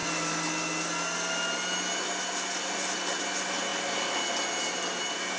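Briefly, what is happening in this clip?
Electric kitchen machine with a meat-grinder attachment running steadily, its motor giving a constant hum with a high whine, while it grinds chunks of pork, beef and onion into mince.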